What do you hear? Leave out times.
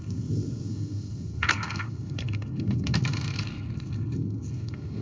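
Plastic water bottle and its screw cap being handled.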